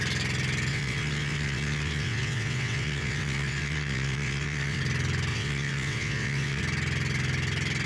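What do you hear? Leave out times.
Motorized outrigger boat (bangka) under way: its engine runs at a steady cruising speed, with a constant hiss of spray and wind over it.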